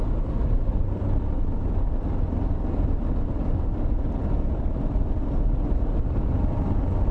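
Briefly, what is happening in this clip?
Motorcycle engine running at road speed, heard from a helmet-mounted microphone under heavy, steady wind rumble.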